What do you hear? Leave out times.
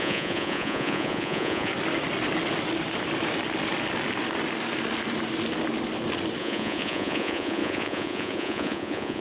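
Mountain bike tyres rolling fast over a loose gravel road: a continuous crunching, crackling rattle of stones, with a steady low hum running underneath.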